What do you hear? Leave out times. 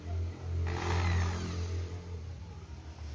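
Hand-held electric drill boring into a Stihl 070 chainsaw crankcase.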